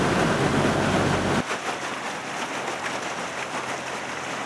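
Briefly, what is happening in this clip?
Outboard motor of a boat running steadily alongside the rowers, its pitch stepping up and down a few times, over a steady hiss of wind and water.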